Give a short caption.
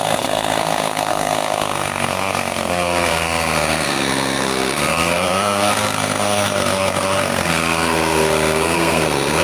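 Stihl two-stroke chainsaw cutting through a mahogany log. Its engine runs hard and steadily, with the pitch sagging and recovering several times as the chain loads up in the wood.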